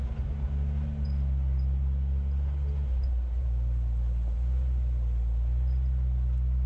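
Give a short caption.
Off-road 4x4's engine running at low speed on a rough trail, its pitch rising and falling repeatedly as the throttle is worked.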